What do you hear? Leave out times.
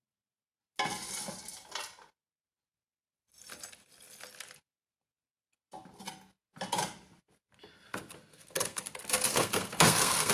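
Fried, puffed edible gum (gond) being crushed in a red lever hand press with a perforated metal disc: repeated bursts of crunching, cracking and metal clinks separated by short pauses.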